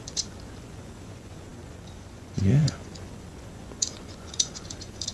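Light, sharp clicks of fingers and fingernails against a small die-cast metal model car as it is turned over in the hand. Two clicks come near the start and a quick run of several clicks in the second half.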